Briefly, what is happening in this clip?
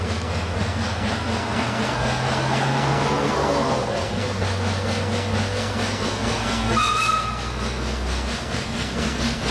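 SLM H 2/3 rack steam locomotive working uphill.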